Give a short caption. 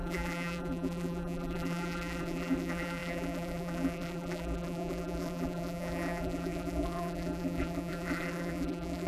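Diesel engine of a Dynapac asphalt paver running steadily at a constant speed.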